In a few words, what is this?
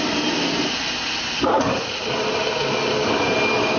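jet engine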